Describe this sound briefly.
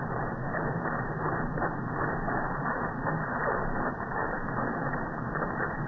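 Peacock shaking its fanned tail feathers.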